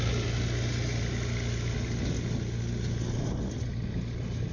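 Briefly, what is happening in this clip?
Leyland 272 tractor's diesel engine running steadily at working speed as it tows a wheel rake past, its rumble louder and rougher as it passes close.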